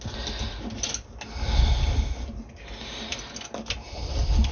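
A person breathing close to the microphone, a few long breaths, the loudest about two seconds in and near the end, with a few small clicks of hard plastic action-figure parts being handled and pressed together.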